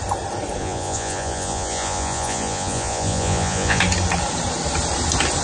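Jalebi batter sizzling faintly in hot oil and ghee in a frying pan as it is piped in from a squeeze bottle, with a few small crackles in the second half.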